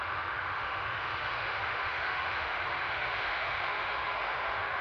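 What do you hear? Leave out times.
Antonov An-124's four Progress D-18T turbofan engines running, a deep rumble with several steady high whines on top.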